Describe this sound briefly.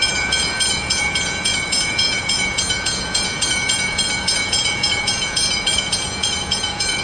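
Westinghouse Hybrid level-crossing bells ringing continuously in a fast, steady repeating pattern while the boom gates are down.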